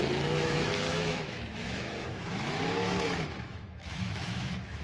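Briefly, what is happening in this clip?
Demolition derby cars' V8 engines revving repeatedly, their pitch rising and falling over loud exhaust noise.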